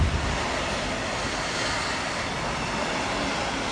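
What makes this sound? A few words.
train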